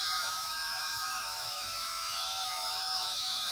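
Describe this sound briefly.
Corded electric hair clippers buzzing steadily as they shave a man's head down.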